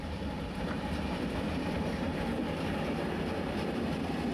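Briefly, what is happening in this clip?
MLW diesel-electric locomotive approaching and passing on the rails, growing louder to a peak with clickety-clack from the wheels.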